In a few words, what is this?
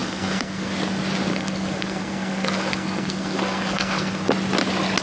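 fly box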